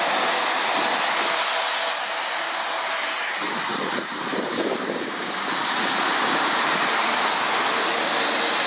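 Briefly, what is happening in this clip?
Lorries and a car passing on a wet road: a steady drone of diesel engines under the hiss of tyres on the wet surface.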